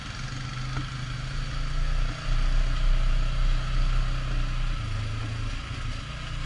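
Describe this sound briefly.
ATV engine running at trail-riding speed, its pitch rising and falling as the throttle is worked.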